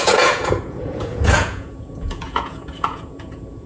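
Metal cutlery clinking and clattering as a spoon is fetched, with a dull knock about one and a half seconds in and a few light clicks after.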